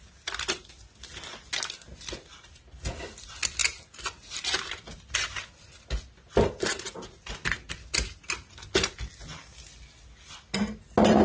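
Disposable plastic-gloved hands rubbing sauce into raw meatloaf in a metal loaf pan: irregular crinkling and rustling of the gloves, with scattered light clicks. A louder knock near the end.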